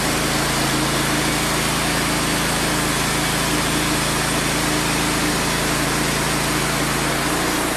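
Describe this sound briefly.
Wood-Mizer LT15 band sawmill running steadily under load, its band blade sawing through a wide pine log as the head is pushed along by hand.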